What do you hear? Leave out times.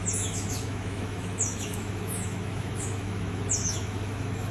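A small monkey, a red-handed tamarin, giving many short, very high-pitched chirps that drop quickly in pitch, scattered singly and in little runs.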